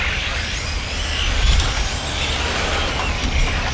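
Electric radio-controlled touring cars, Xray T4 class, whining faintly as they race around an asphalt track, with a low rumble underneath that swells briefly about one and a half seconds in.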